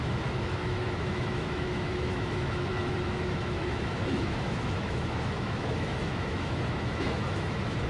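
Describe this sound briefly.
JR West 223 series electric train running at about 120–127 km/h, heard from its driver's cab: a steady rumble of wheels on rail with a faint, steady high whine.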